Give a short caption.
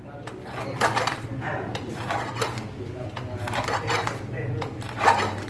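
Hand-lever guillotine cutter chopping a dried Phellinus linteus (sang-hwang) mushroom into thin slices.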